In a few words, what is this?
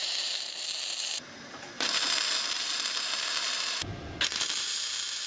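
welder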